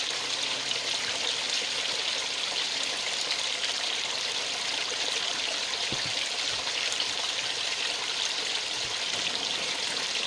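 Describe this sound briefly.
A small garden water feature's cascade, water spilling over a ledge and splashing steadily into a shallow pond.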